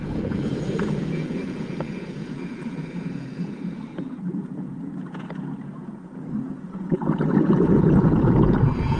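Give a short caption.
Scuba diver breathing on a regulator, heard underwater through the camera housing: four loud bubbling surges of exhaled air, with a high hiss of inhaling through the regulator in between.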